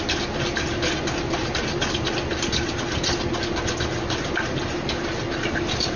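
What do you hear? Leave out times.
Stirring utensil clicking and scraping lightly against a small saucepan as a warm gelatin mixture is stirred, mostly very faint.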